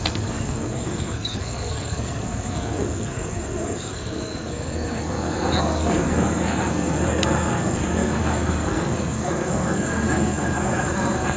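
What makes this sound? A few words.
insects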